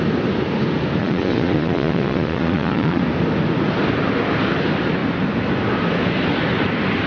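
Jet airliner engines running as the plane moves past: a steady rushing rumble whose higher hiss swells in the second half, with a faint thin whine near the end.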